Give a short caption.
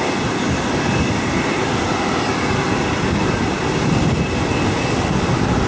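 Boeing 767-400ER jet airliner passing low on landing approach: its two General Electric CF6-80C2 turbofan engines make steady jet noise with a deep rumble and a thin high whine.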